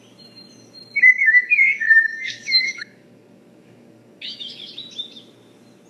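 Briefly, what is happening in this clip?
A songbird singing in bursts of rapid warbling chirps and trills.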